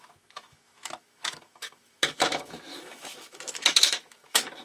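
A flathead screwdriver clicking and scraping in a triangle-head screw in a plastic hand-mixer base, with small clicks spaced through the first couple of seconds. From about two seconds in, louder clattering and rubbing of the plastic housing being handled and turned over, with a few sharp clicks near the end.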